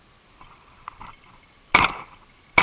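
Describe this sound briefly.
Three shotgun shots.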